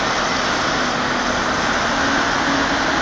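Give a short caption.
Steady engine noise with a low hum that comes and goes.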